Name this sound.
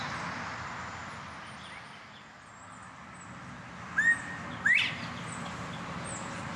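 quail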